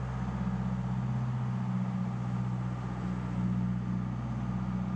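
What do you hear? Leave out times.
Sport-fishing boat's inboard engine running steadily at trolling speed: a constant low drone.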